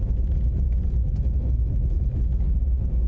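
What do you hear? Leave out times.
A car driving along a wet road, heard from inside the cabin: a steady low rumble of engine and road noise that does not change.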